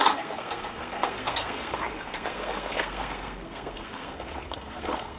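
Small waves lapping at the lakeshore, with scattered clicks and knocks of a metal camp stove and cookpot being handled.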